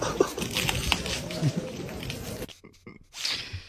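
A man gasps with his mouth at a Sprite bottle as it foams over, against the chatter of a crowded hall. The sound cuts off abruptly about two and a half seconds in.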